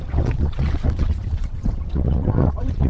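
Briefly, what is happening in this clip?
Wind buffeting the microphone in open water, a constant low rumble.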